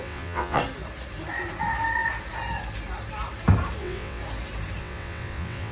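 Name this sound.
rooster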